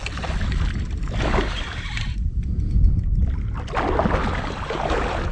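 A hooked pike splashing at the water's surface in three surges while being played on a spinning rod, over a steady low rumble of wind on the microphone.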